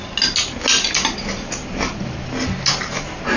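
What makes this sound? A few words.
cutlery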